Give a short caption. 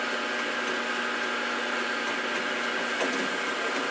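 Milling machine spindle motor.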